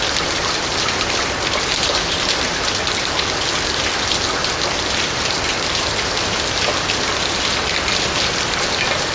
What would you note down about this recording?
Un día lluvioso en uno de los días de confinamiento por COVID 19, puede que la lluvia mas solitaria en mucho tiempo... Captura de sonido con grabadora ZOOM h1n, (A rainy day on one of the days of confinement for COVID 19, may be the loneliest rain in a long time...)Sound capture with ZOOM h1n recorder